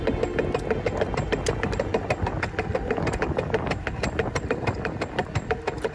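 Dog-pulled cart rolling along a concrete sidewalk behind a running Australian Shepherd, with a rapid, even clicking of about six ticks a second.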